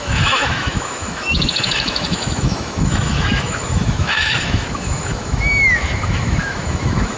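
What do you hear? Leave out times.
Birds calling.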